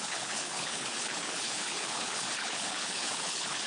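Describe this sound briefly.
Hailstorm: small hailstones, about a quarter inch, falling with rain onto a lawn. A steady dense hiss dotted with many small sharp ticks.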